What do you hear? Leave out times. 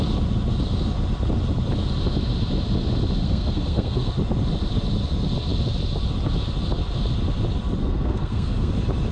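Wind rushing over the microphone and tyre road noise from a road bike ridden at speed: a steady heavy rumble, with a higher hiss that swells and fades several times.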